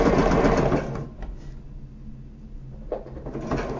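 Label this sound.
sewing machine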